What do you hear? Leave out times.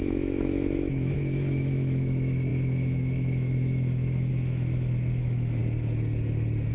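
Suzuki GSX-R125's single-cylinder four-stroke engine, breathing through an aftermarket muffler, heard close from the bike while riding. Its revs climb and drop again and again with the throttle and gear changes.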